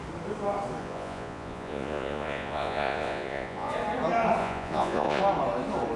嘉天宮, Sanchong Dist., New Taipei City - In front of the temple
In front of the temple, Traffic Sound
Sony Hi-MD MZ-RH1 +Sony ECM-MS907
New Taipei City, Taiwan, 10 February 2012, ~13:00